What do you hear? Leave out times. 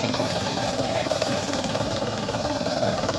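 Hand tractor's engine running steadily under load as it plows a flooded rice paddy.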